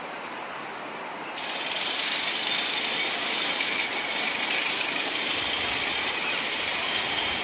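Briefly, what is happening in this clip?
Airbus A400M Atlas's four TP400 turboprops with eight-bladed propellers droning as it flies close by.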